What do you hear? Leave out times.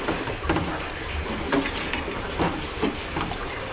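Plastic ladle stirring soup in an aluminium pot, tapping and scraping against the pot in scattered light knocks.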